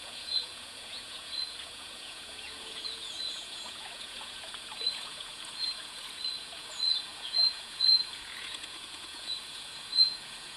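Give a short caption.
Shallow stream trickling over stones.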